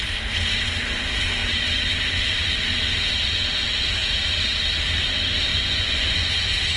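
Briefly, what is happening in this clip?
Quad bike (ATV) riding fast along a dirt track, engine and wind noise steady.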